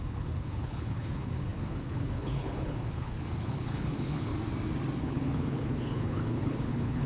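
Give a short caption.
Busy street ambience: a steady low rumble of traffic from running and passing vehicles, with passers-by talking.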